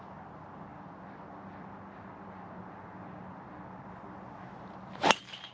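A golf club striking a ball once: a single sharp, loud crack about five seconds in, over a steady outdoor background hum.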